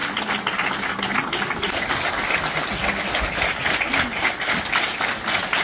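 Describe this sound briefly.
Audience applauding: many hands clapping in a dense, steady patter throughout.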